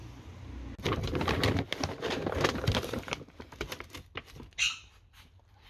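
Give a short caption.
Dry dog kibble rattling in several bursts as it is scooped with a plastic measuring cup from a plastic bag.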